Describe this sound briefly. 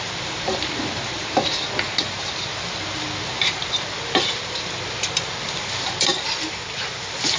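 Spatula stirring and turning sliced vegetables and seafood in a hot pan: a steady soft sizzle with irregular scrapes and clacks of the spatula against the pan.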